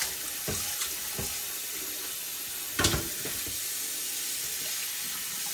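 Tap water running into a kitchen sink as raw offal is rinsed, with a few knocks and a louder clatter about two and a half seconds in.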